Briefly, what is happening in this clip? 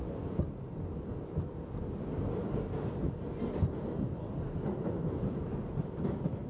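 A New York City Subway 7 train running at speed through a tunnel: a steady rumble of steel wheels on rail, with frequent clicks and knocks from the rail joints.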